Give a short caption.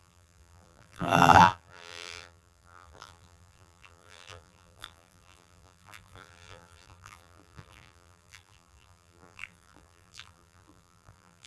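A person eating close to the microphone.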